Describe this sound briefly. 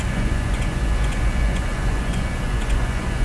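Computer mouse clicking a few times at irregular intervals over a steady low electrical hum and hiss.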